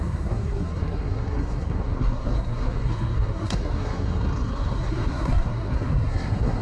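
Steady wind and water noise around a small boat, with a faint steady whine from an electric trolling motor holding the boat against the current. A single sharp click about three and a half seconds in.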